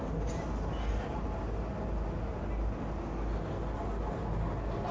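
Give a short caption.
Demolition excavator running steadily, with its crusher jaws working on the concrete structure.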